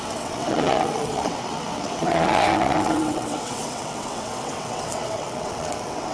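SKD-914 pipe cutoff and beveling machine running, its rotating ring carrying the tool posts around a large steel pipe as they cut. The noise is steady, louder briefly about half a second in and again from about one and a half to three seconds in.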